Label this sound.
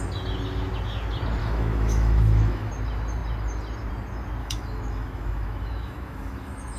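birds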